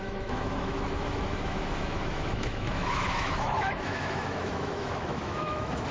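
Military jeep driving up with its engine running, then braking hard, its tyres skidding to a stop for about a second from three seconds in.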